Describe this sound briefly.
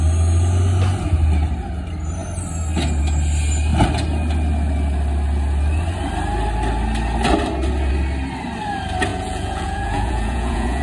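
Automated side-loader garbage truck working the curb. Its diesel engine runs throughout, and its pitch rises and falls with a whine as the hydraulics work. There are air-brake hisses and several sharp clanks from the arm and carts.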